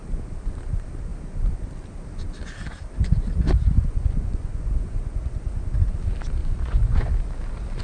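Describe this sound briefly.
Wind buffeting a handheld camera's microphone, a steady low rumble, with a few scattered clicks and crunches as the camera is moved low over gravel and dry grass.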